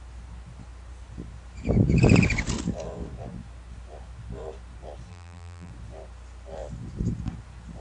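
A mourning dove landing at the nest about two seconds in, with a loud flurry of wingbeats. Softer scuffling in the nest straw follows, with a low thump near the end.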